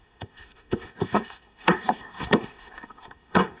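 Plastic Blu-ray cases and a cardboard slipcover handled close to the microphone: a run of sharp clicks, taps and rubs, loudest about two seconds in and again near the end.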